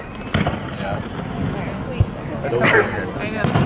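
Aerial firework shells bursting: a sharp bang about half a second in, a softer one around the middle and another sharp one near the end, with crowd voices in between.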